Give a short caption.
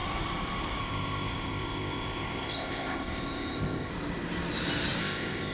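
Deutsche Bahn regional train running on the rails: a steady rumble of wheels and running gear.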